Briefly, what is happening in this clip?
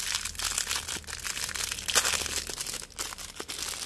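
Foil wrapper of a chocolate surprise egg being crinkled and torn open by hand.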